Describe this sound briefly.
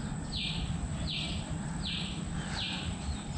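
Riverbank wildlife ambience: a steady high-pitched insect drone.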